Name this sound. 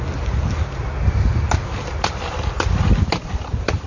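hive frame knocks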